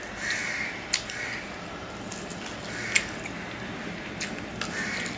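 Crows cawing several times in short calls, over the sharp clicks of fingers against a steel plate as rice and chicken curry are mixed by hand.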